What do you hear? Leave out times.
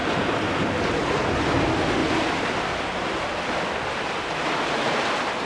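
Sea waves surging into a narrow rock channel and breaking into foam: a loud, steady rushing that swells and eases several times.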